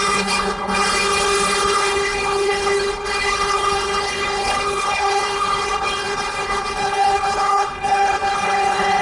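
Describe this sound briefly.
Air horns of several lorries sounding together in long, overlapping held tones as the trucks drive slowly past, over their engines.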